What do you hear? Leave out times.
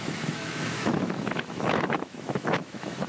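Inside a moving bus with the door and windows open: engine and road noise with wind blowing past.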